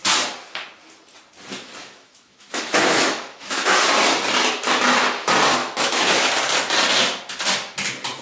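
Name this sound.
packing tape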